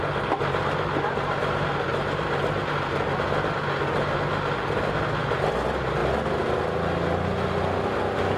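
Limited Pro Stock pulling tractor, a modified Case IH MX275 with a turbocharged diesel, idling steadily at the end of its pull. About five and a half seconds in, its low note grows stronger.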